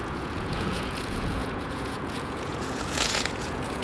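Steady low outdoor background rumble, with a short rustle about three seconds in.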